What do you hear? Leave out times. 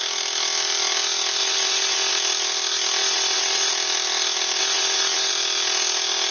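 Milling machine spindle running with a steady whine.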